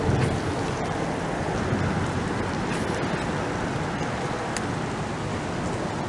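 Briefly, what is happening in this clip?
Steady traffic noise from the highway bridge overhead, with a few faint clicks.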